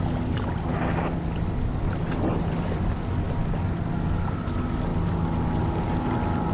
Portsmouth Olympic Harbour Marina Trail - MUSC 255 Assignment 2
This was recorded on a trail near the Portsmouth Olympic Harbour Marina in Kingston, Ontario. It's kind of near where I am living at the moment for school so I was excited to explore some of the trails today. I am recording on a ZOOM H1n with a foam microphone cover.
19 September, 14:45